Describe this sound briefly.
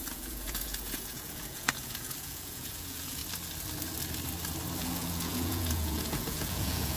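Steak laid into a hot frying pan on a portable gas stove, bursting into a sizzle at once and frying steadily with onions and mushrooms in the pan.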